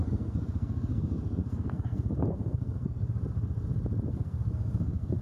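Quad bike (ATV) engine idling steadily, with a few short knocks or scuffs about two seconds in.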